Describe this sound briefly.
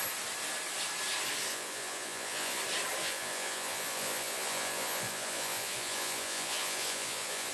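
Dyson V8 cordless handheld vacuum running steadily with a high-pitched whine as it sucks dust off a cloth vacuum filter.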